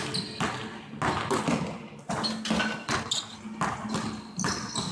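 Basketball dribbled on a hardwood court, about two bounces a second at an uneven pace, each bounce echoing around a large gym.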